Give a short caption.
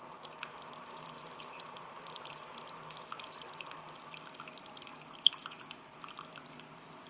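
Brewed coffee trickling from a Keurig K-Café's spout into a glass mug.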